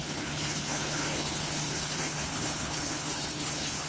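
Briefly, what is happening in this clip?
A train running on rails, a steady noise of wheels on track.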